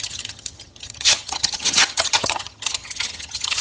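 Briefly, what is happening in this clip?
Shiny foil wrapper of a 1993–94 Upper Deck basketball card pack being torn open and crinkled.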